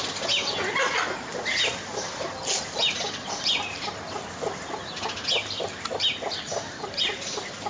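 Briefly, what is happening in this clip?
A flock of European bee-eaters calling, with many short rolling chirps overlapping throughout.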